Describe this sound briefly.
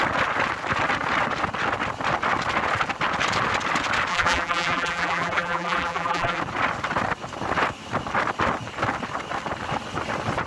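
Wind buffeting the microphone on a motorboat under way, a loud steady rush with the boat's noise underneath.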